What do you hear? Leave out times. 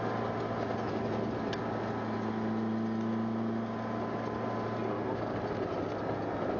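Car engine pulling up a steep road in a low gear, heard from inside the cabin.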